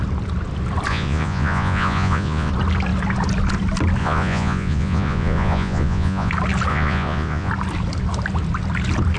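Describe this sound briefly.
Kayak paddle strokes: water splashing and dripping off the paddle blades in an uneven rhythm, with a few sharp knocks.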